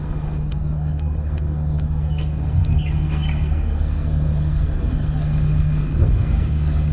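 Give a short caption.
Street ambience.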